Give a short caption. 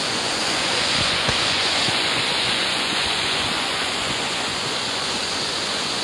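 A waterfall's steady rushing: an even, unbroken hiss of falling water.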